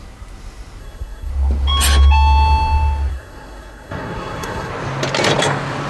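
Two-note ding-dong doorbell chime, a higher note then a lower one ringing for about a second, over a low rumble. A few sharp clicks follow near the end as the front door is unlatched.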